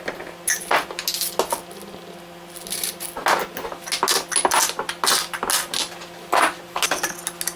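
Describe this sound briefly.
Plywood parts and metal jar lids being handled and set in place, with scattered light knocks and clicks.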